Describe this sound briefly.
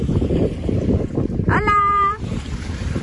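Wind buffeting the microphone over the sound of surf.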